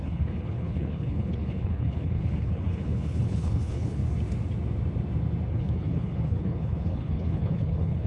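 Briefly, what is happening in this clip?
CSX freight train rolling past, a steady low rumble of the cars and diesel locomotives with faint high squealing tones.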